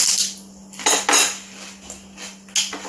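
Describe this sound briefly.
Close-up eating sounds: chewing a mouthful of rice and chicken, with a metal spoon and fork clicking and scraping on a ceramic plate.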